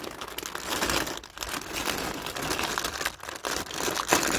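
Plastic poly mailer bag crinkling and rustling as it is handled and pulled open by hand, in uneven bursts with short pauses.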